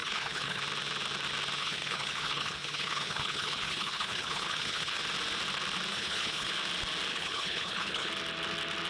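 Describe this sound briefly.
Formula Ford racing car's engine running hard at speed, heard from on board, its pitch drifting slowly up and down with the throttle, over a heavy hiss of wind and spray from the wet track.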